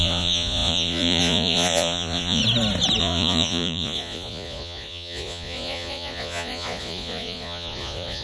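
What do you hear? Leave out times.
A large number of day-old broiler chicks peeping together in a dense, continuous high chorus.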